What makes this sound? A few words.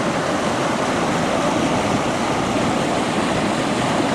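river rapids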